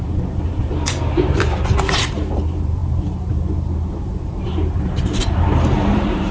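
Light clicks and small handling knocks from a plastic phone charger and USB cable being turned over in the hands, several near the start and a few more near the end, over a steady low hum.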